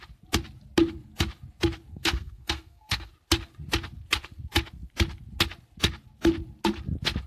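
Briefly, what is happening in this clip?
Wooden pestle pounding fresh Euphorbia hirta leaves and stems in a mortar.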